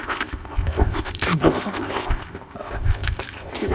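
Canoe being paddled across calm water: irregular splashes and trickles from the paddle and water running along the hull.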